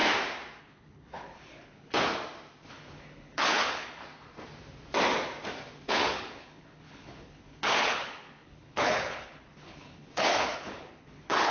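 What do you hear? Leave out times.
A baseball smacking into leather gloves during a game of catch, one of them a Zett Genda Sosuke-model glove.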